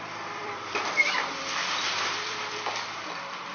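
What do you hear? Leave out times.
Liebherr R954B high-reach demolition excavator working: its diesel engine and hydraulics run steadily, their hum stepping up and down in pitch as the boom and concrete shear are worked.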